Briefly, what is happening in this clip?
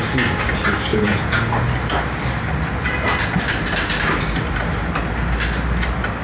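Irregular metallic clicks and knocks from hand work on a car's front disc brake while the pads are being changed.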